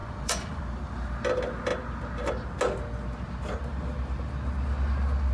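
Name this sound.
nut driver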